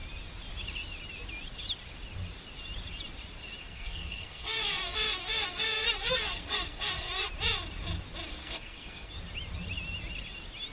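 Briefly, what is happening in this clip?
A king penguin colony calling: a steady din of many overlapping high calls.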